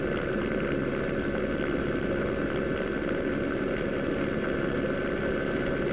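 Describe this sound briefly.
Steady engine drone with a thin, constant high whine above it, unchanging in pitch and level throughout.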